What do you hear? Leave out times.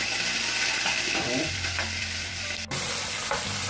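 Raw salmon cubes frying and sizzling in hot oil in a frying pan with shallot and tomato paste.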